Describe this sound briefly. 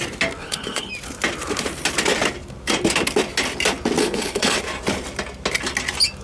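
Hot coals being scooped from the campfire and tipped onto a cooking pot's lid.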